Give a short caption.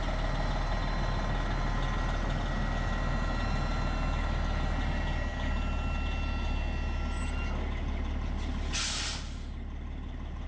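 Diesel engine of a 1999 Freightliner semi tractor idling steadily.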